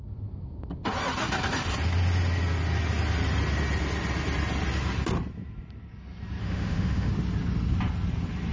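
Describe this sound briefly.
Chevrolet Silverado 2500HD's Vortec gasoline V8 running.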